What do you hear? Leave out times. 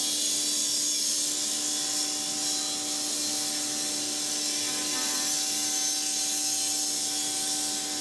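The spindle of a five-axis CNC router, an HSD HS652 head, milling a wooden impeller. It gives a steady whine over the hiss of the cutter in the wood.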